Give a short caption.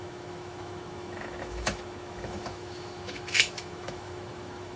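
Scattered light clicks and taps of fingers pressing and smoothing paper stickers onto a plastic toy kitchen set.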